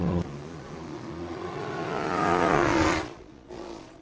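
A car engine accelerating, its pitch and loudness climbing steadily for about two and a half seconds, then the pitch dips and the sound drops away sharply about three seconds in.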